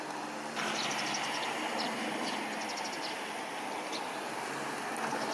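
Steady rush of a shallow stream's running water mixed with wind on the microphone, growing louder suddenly about a second in. Faint, short high chirps come through in a few small clusters.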